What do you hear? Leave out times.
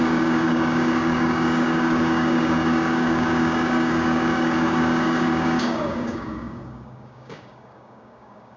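Snap-on VR-300 valve grinder running steadily with a hum of several steady tones.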